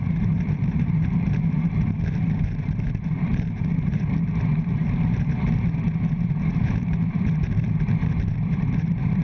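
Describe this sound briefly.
Wind rushing over a handlebar-mounted action camera on a road bike at race speed, together with tyre noise on the asphalt: a loud, steady low rumble.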